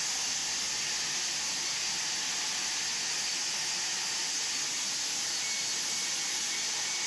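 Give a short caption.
Large sawmill band saw, driven by a belt-drive electric motor, cutting lengthwise through a thick wooden slab: a loud, steady rushing noise.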